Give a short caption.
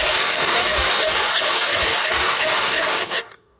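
The electric starter of a 1998 Honda TRX300EX cranks the engine with a compression gauge in the spark plug hole, giving a steady whir with an even beat of compression pulses.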